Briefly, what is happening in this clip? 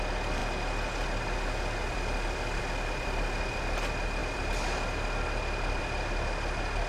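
Heavy diesel truck engine running at low speed, with a steady high whine over its rumble.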